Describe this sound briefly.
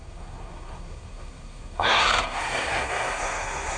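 A man breathing audibly between words.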